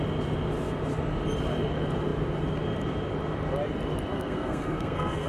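Steady din of a busy airport kerbside: a constant hum of traffic and machinery with faint chatter of people in the crowd, no single sound standing out.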